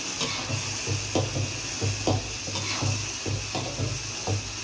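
Metal spatula scraping and knocking against a steel wok, irregularly, two or three strokes a second, while minced meat, onions and fish balls are stirred in sauce. A steady frying hiss runs underneath.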